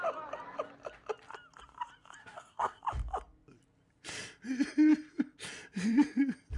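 A man laughing hard: runs of short, high-pitched laughs broken by two loud, noisy gasps for breath, with two low thumps in the middle and near the end.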